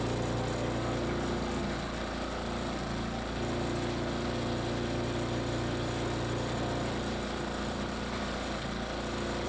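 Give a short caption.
Multi-blade shredder-grinder running steadily under load, its blades grinding organic material into fine ground output. A constant machine noise with a steady low hum.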